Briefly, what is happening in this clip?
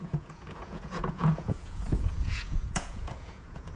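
Plastic top cowling of a Yamaha 40 hp four-stroke outboard being set onto the motor and pressed into place: a string of knocks and clunks.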